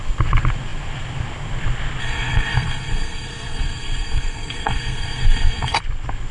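Mountain bike riding fast over dirt singletrack: a steady low rumble of tyres and wind on the helmet camera's microphone, with scattered rattles and knocks from the bike over the rough ground and one sharp clack about six seconds in.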